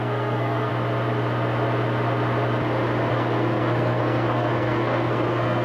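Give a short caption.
A steady low hum with hiss over it, several held tones at once, slowly growing louder.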